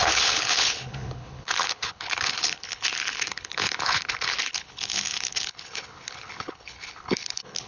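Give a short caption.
Small clear plastic bags of square resin diamond-painting drills crinkling as they are handled and opened, with drills poured from a bag into a small glass jar.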